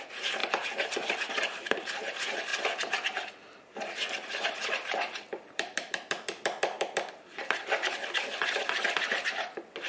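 Wire whisk beating flour and cold water in a plastic bowl, a rapid scraping and clicking against the bowl's sides, mixing a lump-free flour paste for thickening gravy. The whisking stops briefly twice, about three seconds in and about nine seconds in.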